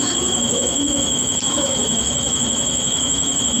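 An insect trilling steadily at a high pitch, with one faint click about one and a half seconds in.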